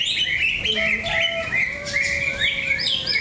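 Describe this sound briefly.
Male green leafbird (cucak ijo) singing a fast, varied run of chirping notes that jump up and down in pitch, with a few lower whistled notes mixed in.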